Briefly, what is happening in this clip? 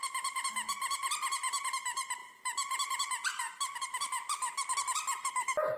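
Small fluffy white dog howling.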